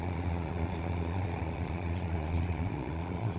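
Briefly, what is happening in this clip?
Diesel engines of a Hidromek 410LC and a Sumitomo SH370 hydraulic excavator running steadily under load as they dig and load a dump truck, a continuous low drone.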